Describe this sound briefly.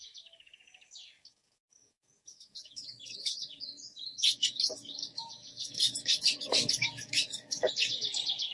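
Small birds chirping and twittering in quick repeated phrases.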